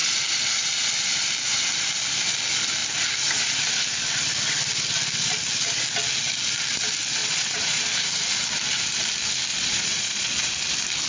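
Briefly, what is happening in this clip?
Steady sizzling of hot oil frying chopped ingredients and egg on a flat griddle.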